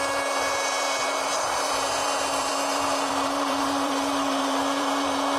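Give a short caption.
Electric plunge router running steadily at speed, its bit routing a fin-box slot in a polyurethane foam surfboard.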